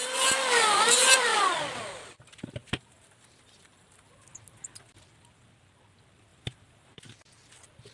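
Electric hand planer running and shaving wood, its motor whine dipping and rising in pitch, cut off abruptly after about two seconds. Then a few light knocks of wooden boards being set down on the bench.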